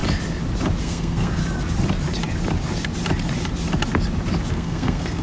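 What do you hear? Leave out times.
Clutch pedal of a manual C7 Corvette Stingray being pumped repeatedly by foot: a string of irregular light clicks and knocks over a steady low hum. The pumping circulates the fluid through the clutch hydraulics during a clutch-fluid change.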